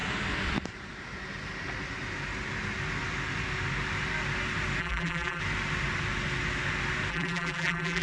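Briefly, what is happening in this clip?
Homemade table fan's 12 V DC motor and blades running, a steady whir of moving air.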